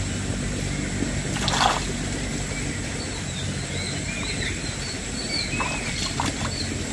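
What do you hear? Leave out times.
Small birds chirping in short, scattered calls over a steady low outdoor background.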